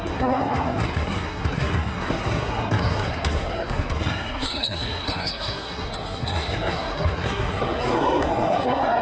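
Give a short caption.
Basketballs bouncing on a hardwood gym floor, with repeated dribbling bounces, and people's voices in the background of a large indoor hall.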